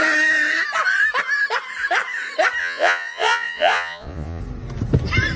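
A person laughing in a quick run of short bursts, about three a second, for about four seconds, then breaking off abruptly.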